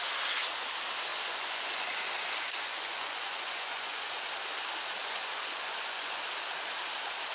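Shallow rocky stream running over a riffle: a steady rushing of water, with one sharp click about two and a half seconds in.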